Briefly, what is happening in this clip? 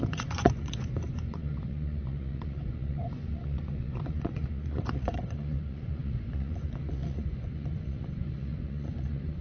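Small Hot Wheels monster-truck toy handled in the hands.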